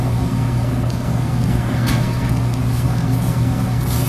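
A steady low hum runs throughout. Over it come a few faint soft rustles of acrylic yarn drawn through crochet stitches with a metal yarn needle, as the tails are woven in.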